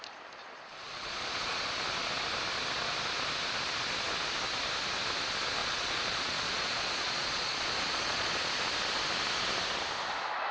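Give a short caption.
Two-stage gas snowblower running while it clears snow.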